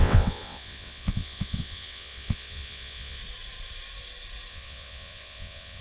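Zip-line trolley running down a steel cable: a steady hiss with a faint whine rising slowly in pitch, and a few knocks in the first couple of seconds.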